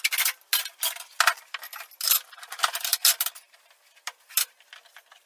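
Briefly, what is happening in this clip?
Metal bar clamps being loosened, lifted off glued-up boards and laid on a table saw's top: irregular clinks, clicks and rattles of steel on steel.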